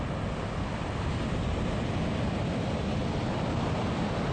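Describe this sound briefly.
Ocean surf with wind buffeting the microphone.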